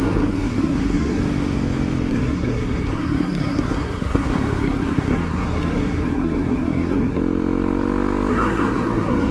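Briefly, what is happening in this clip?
Honda CRF300L single-cylinder engine with an aftermarket exhaust, ridden on the road: its note rises and falls with throttle and gear changes.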